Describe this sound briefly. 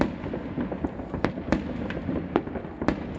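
Many aerial fireworks shells bursting over a city at once.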